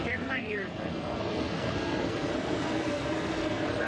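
Roller coaster train running along its track: a loud, steady rumble mixed with wind rushing past the riders, with a few brief high squeals about half a second in.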